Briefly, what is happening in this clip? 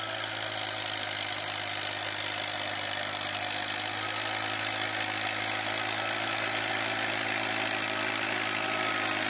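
Tractor's diesel engine running steadily under load as it pulls a cultivator through the field, growing steadily louder as it approaches.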